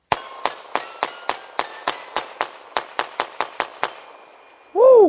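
Beretta 92FS M9A1 .22 LR semi-automatic pistol fired rapidly, about fifteen shots at roughly four a second, with steel targets ringing after the hits. The shots stop about three and a half seconds in, and a brief loud sound falling in pitch follows near the end.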